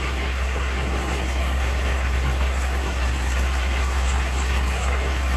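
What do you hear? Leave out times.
Heavy construction machine's diesel engine running steadily with a deep, even hum.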